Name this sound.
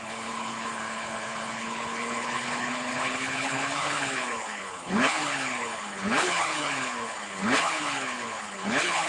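motorcycle engine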